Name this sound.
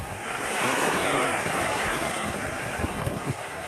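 ocean waves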